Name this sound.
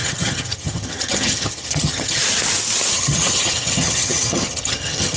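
footsteps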